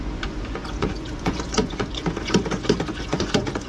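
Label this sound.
water filling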